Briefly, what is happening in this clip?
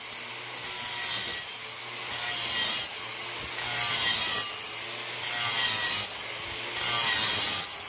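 Angle grinder with a 1/4-inch-thick grinding disc grinding down the inside bevel of a steel pipe flange, taking the landing off to transition it to a smaller reducer.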